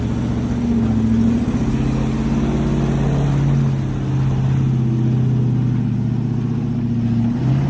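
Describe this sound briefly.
Chevy K10 rock crawler's engine running and revving under load as it crawls up over rock, the pitch shifting up and down.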